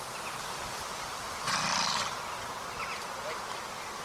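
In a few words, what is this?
horse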